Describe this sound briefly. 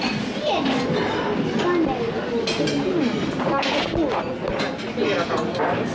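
Busy buffet restaurant.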